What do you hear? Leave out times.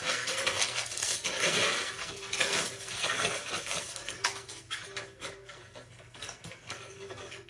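Plastic pin packaging being handled and opened.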